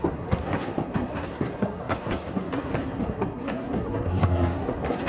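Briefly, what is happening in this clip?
Train running along the track: a steady rumble with a continual rhythmic clickety-clack of wheels over rail joints.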